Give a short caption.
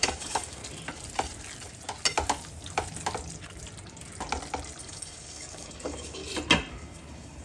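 A spatula stirring and scraping chicken curry in a nonstick kadai, with the curry sizzling underneath, in a run of irregular clicks and scrapes.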